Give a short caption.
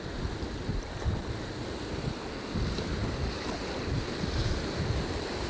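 Rushing river rapids and water slapping against a plastic kayak hull, with wind buffeting the camera microphone in low rumbles.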